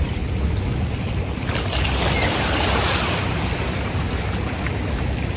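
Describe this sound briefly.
Wind buffeting the microphone in a low, uneven rumble, over the soft, steady wash of a calm sea.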